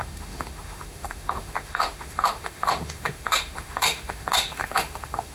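Bengal cat chewing food with audible tooth grinding, a sign that she has lost four of her lower molars. Faint at first, then about two louder grinding bites a second from about a second in, dying away near the end.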